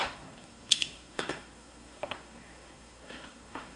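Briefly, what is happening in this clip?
Knife or box cutter scraping along the plastic wrap on stacked cardboard trading-card boxes.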